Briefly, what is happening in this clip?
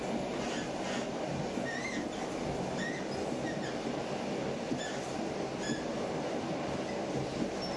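Passenger train coach running at speed, heard from inside: a steady rumble of wheels on rails, with short high squeaks now and then.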